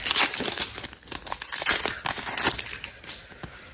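Hands tearing open a hockey card pack and crinkling its wrapper: a busy run of crackling tears and crinkles that thins out and fades near the end.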